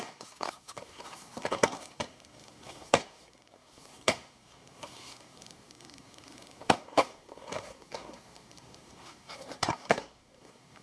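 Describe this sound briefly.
Hands handling a VHS tape and its cardboard sleeve: scattered sharp clicks with short bursts of crackling rustle.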